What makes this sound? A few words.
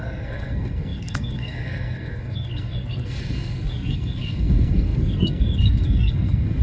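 bird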